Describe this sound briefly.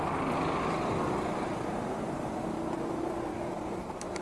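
Wind and road noise from a moving bicycle, with motor traffic on the road.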